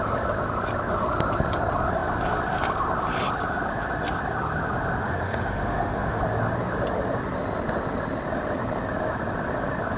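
A steady mechanical drone, with faint scattered small clicks as the gear-oil drain screw on an outboard motor's lower unit is worked loose by hand.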